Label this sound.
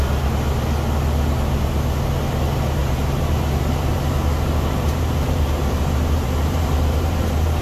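bus engine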